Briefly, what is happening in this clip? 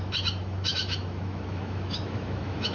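Barn swallow fledglings giving short, sharp chirps in quick pairs and triplets.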